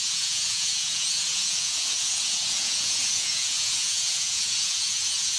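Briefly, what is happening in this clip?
A huge flock of rainbow lorikeets screeching and chattering together as they gather to roost, a dense shrill wall of calls with no gaps. Ear-splitting.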